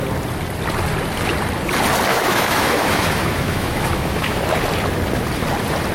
the waves, Small fishing pier
Zoom H2n MS+XY